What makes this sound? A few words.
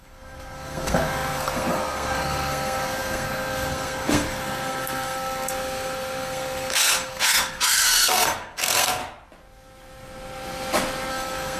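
power drill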